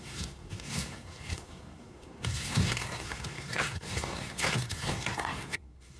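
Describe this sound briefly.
A hand pressing and squishing a tub of clear green slime, giving a dense run of wet crackles, pops and squelches.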